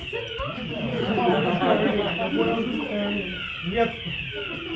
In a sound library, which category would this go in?
Sound effects > Other mechanisms, engines, machines